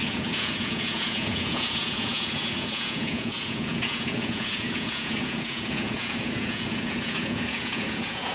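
Steady street noise: an even hiss with a low engine-like hum underneath, dipping slightly near the end.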